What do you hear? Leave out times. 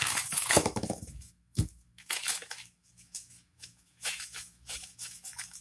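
Bags of buttons being handled, rustling and crinkling in irregular bursts.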